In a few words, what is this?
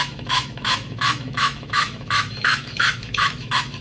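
spray bottle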